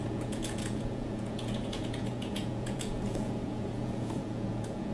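Computer keyboard being typed on, quick clusters of key clicks as a web address is entered, thinning out near the end, over a low steady hum.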